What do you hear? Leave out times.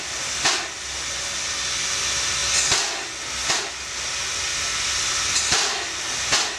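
LV-class 2-10-2 steam locomotive working slowly.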